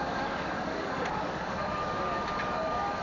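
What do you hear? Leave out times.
Offal pieces sizzling on a flat steel griddle, a steady crackling hiss.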